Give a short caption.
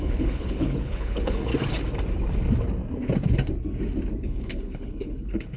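Jeep Wrangler JK crawling slowly over a rough dirt trail, heard from inside the cab: a steady low engine and tyre rumble with scattered clicks, knocks and rattles.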